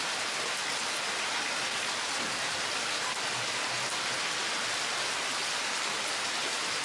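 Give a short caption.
Heavy rain falling steadily, an even dense hiss with individual drops ticking now and then.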